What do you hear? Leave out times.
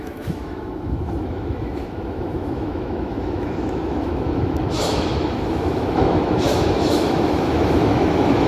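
Berlin U-Bahn train pulling into an underground station: its rumble grows steadily louder as it approaches, with a few clicks of the wheels over the track.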